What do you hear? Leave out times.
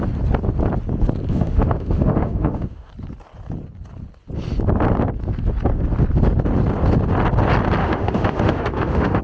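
Strong wind buffeting the microphone.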